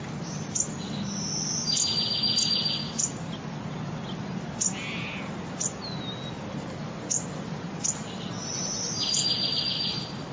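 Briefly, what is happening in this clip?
Birds chirping.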